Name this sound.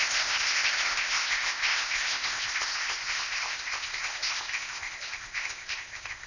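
audience applause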